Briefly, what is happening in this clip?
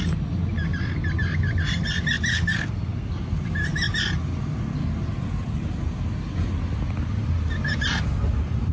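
Baby squirrels chirping.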